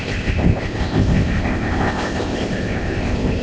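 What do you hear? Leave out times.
Mixed freight train's cars rolling past at close range: a steady rumble with the clickety-clack of steel wheels over the rail joints.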